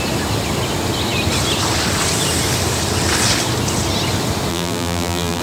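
Outdoor ambience: a steady low rumble and hiss with a few faint chirps, and a brief rush of noise about three seconds in.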